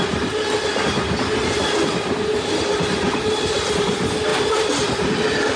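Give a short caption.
Freight coal cars of a BNSF coal train rolling past close by: a steady rumble of steel wheels on rail with scattered clicks over the joints and a steady whining tone from the wheels.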